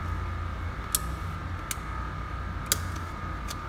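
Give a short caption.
A steady low hum with a thin steady whine inside a car's cabin, with scattered light clicks and rattles of a car key being handled.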